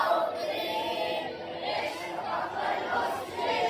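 A group of boys singing together.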